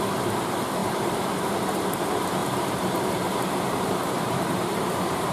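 Heavy rain hissing steadily, with the low, steady hum of a Scania K310 coach's engine creeping along in slow traffic.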